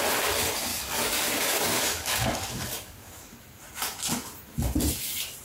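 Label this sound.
tissue paper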